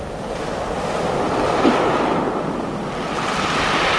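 Sea surf breaking and washing up a pebble shingle beach, a steady rush that eases and then builds again as the waves come in.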